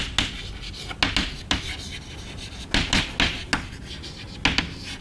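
Chalk writing on a blackboard: a string of irregular sharp taps and short scratches as the chalk strikes and drags across the board, some in quick pairs.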